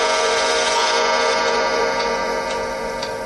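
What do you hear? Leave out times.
Highlands wind-up pendulum wall clock striking the hour.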